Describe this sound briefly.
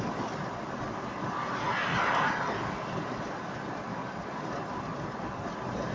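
Steady road and tyre noise of a car driving at motorway speed, heard from inside the cabin, with a few brief swells.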